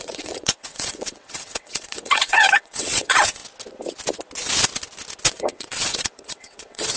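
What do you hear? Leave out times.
Plastic bouquet wrapper sheets and foil spice sachets rustling and crinkling as they are handled, in irregular bursts.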